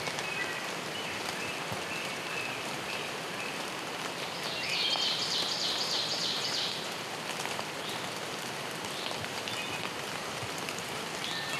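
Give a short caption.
Steady rain falling on the forest foliage.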